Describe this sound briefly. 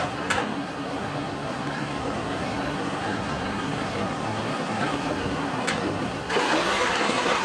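Bandit wood chipper and excavator engines running steadily.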